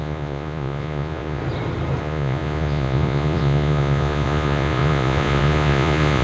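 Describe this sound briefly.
CSX freight train approaching, led by a GE ES40DC diesel-electric locomotive.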